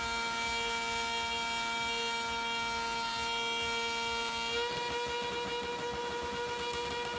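Mini motorcycle's small engine held at high revs during a stationary burnout, a steady high-pitched drone that climbs a little about halfway through. Near the end the pitch falls away as the throttle comes off.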